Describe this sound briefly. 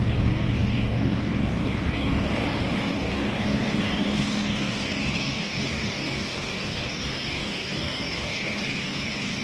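Tractor-driven groundnut thresher running steadily under load, the tractor engine's drone mixed with the whirr of the threshing machinery.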